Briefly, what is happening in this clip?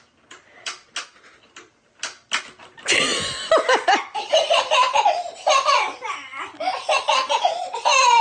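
Pie Face game crank clicking in a run of short irregular clicks as it is turned.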